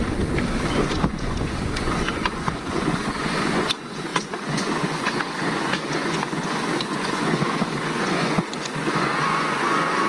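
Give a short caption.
Mountain bike rolling over a dirt forest trail.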